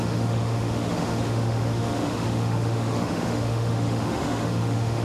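Cessna T303 Crusader's twin turbocharged Continental six-cylinder engines and propellers droning steadily in cruise climb, heard inside the cockpit over the rush of airflow. The low hum swells and dips in a slow throb about once a second.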